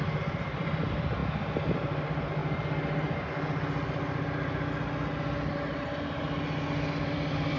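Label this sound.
diesel locomotive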